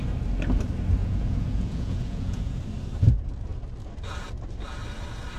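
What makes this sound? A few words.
rain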